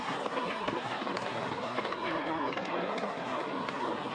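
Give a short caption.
Aerial fireworks display with many shells bursting in quick, overlapping succession: a dense, unbroken run of bangs and crackle with no pauses.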